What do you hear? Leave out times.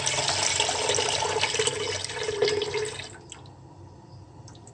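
Full-cream milk pouring in a thick stream into a metal cooking pot already holding milk, splashing.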